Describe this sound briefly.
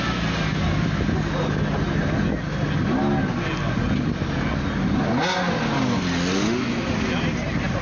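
Mercedes-Benz SLS AMG 6.2-litre V8 idling and revved in short blips again and again, each rev a quick rise and fall in pitch before settling back to idle, heard close to the exhaust.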